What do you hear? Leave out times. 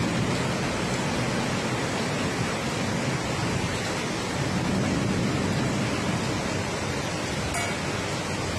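Torrential downpour: heavy rain pouring down in a steady, dense hiss.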